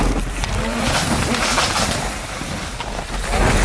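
Mountain bike tearing down a loose dirt trail: knobby tyres skidding and spraying soil through the turns, with rattles and knocks from the bike over the rough ground. It gets louder again just before the end.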